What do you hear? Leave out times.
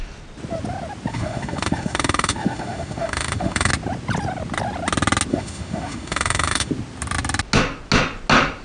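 Hammer driving spiral finishing nails into a plywood beehive box.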